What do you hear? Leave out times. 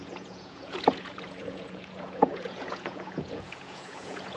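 Kayak being paddled.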